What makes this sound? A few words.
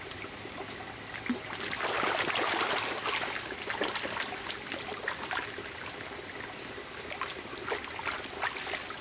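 water splashing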